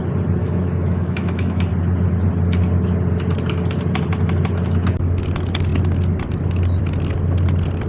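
Typing on a mechanical keyboard: a few scattered keystrokes at first, then quick, continuous clicking from about two and a half seconds in. A steady low hum runs underneath.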